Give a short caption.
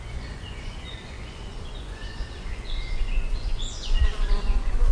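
Woodland ambience: small birds chirping on and off.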